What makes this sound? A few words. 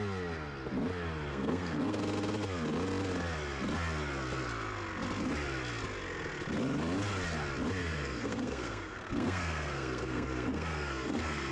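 dirt bike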